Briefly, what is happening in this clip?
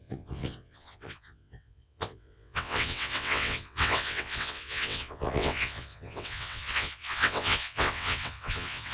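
Hands kneading and squeezing slime mixed with pomegranate seeds.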